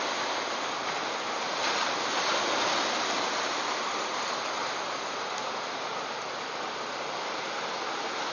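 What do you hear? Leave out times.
Sea surf washing against coastal rocks.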